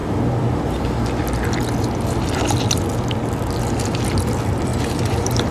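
Water running steadily, with a few faint light clicks about halfway through.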